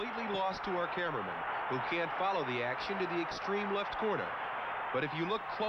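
A man talking over a steady noisy background; no other sound stands out.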